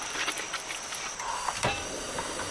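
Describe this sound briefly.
Sharp metallic clicks and clunks as a portable gas camp stove is set up, a gas canister fitted to it and a frying pan set on top, with a steady high insect buzz behind.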